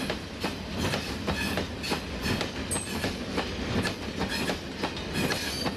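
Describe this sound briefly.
Freight train wagons passing at speed: a steady rumble with the quick, continuous clatter of wheels over rail joints.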